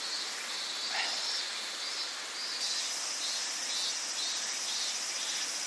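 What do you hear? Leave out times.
Forest ambience: insects chirring in a high, pulsing rhythm over a steady hiss, with a couple of sharp clicks and a few short chirps.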